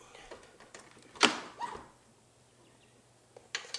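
Work noise at a scooter's lower rear shock mount as a bolt is fitted by hand: one sharp knock about one and a half seconds in, then a few light clicks near the end.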